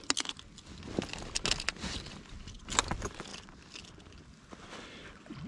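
Scattered light clicks and rattles of fishing gear, a spinning rod and reel and a landing net, being handled while a hooked fish is brought in; the clicks are denser in the first half and thin out near the end.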